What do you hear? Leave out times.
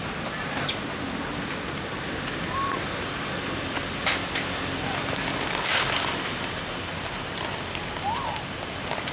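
Outdoor ambience around a troop of long-tailed macaques.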